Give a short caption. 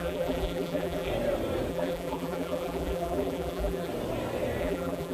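Ballpark ambience: indistinct chatter of players and spectators, with no words standing out, over a steady low background hum.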